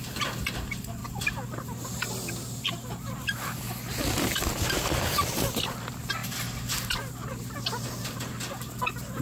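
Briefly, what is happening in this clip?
A flock of chickens clucking softly while they forage, with many short, sharp clicks scattered through it.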